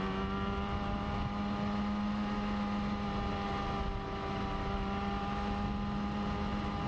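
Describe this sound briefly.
Motorcycle engine pulling up a hill.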